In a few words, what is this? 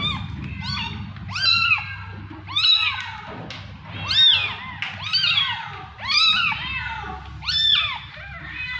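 kitten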